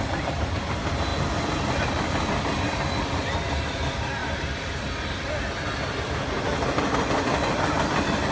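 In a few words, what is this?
freight train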